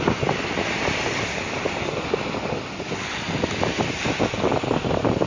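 Small sea waves breaking and washing up a sandy beach, with wind buffeting the microphone.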